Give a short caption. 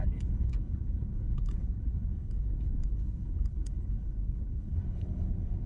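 Steady, loud low rumble of a car driving on a concrete road, heard from inside the cabin, with a few light rattling clicks.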